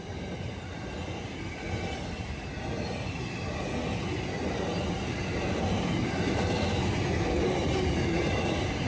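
A freight train's loaded container wagons rolling past close by on steel rails, a steady rumble and clatter of wheels that grows gradually louder.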